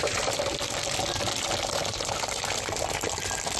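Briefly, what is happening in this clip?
Thick rice kheer poured in a heavy stream from a cooking pot into a wide metal basin: steady splashing with many quick little splats.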